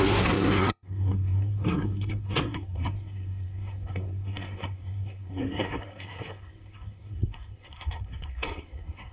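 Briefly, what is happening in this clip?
JCB 3DX backhoe loader's diesel engine running steadily while the backhoe digs, with occasional knocks.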